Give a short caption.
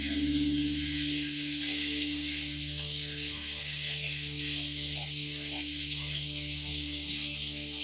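Garden hose spray nozzle hissing steadily as a jet of water sprays against the shed's base.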